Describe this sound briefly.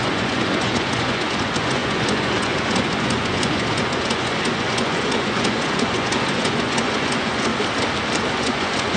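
An OO-gauge model train running on the layout track, a Class 56 diesel model hauling coal hopper wagons: a steady hissing rattle of wheels on rail with rapid fine clicks and a faint steady whine.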